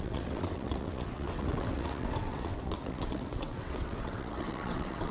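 Wheels of a hard-shell rolling suitcase running over paving slabs: a steady loud rumble with a clack at regular intervals as the wheels cross the joints.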